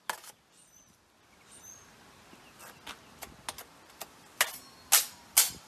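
Steel drywall taping knife clinking and scraping against the edge of a stainless mud pan while loading joint compound, about ten sharp metallic clicks, most of them in the second half.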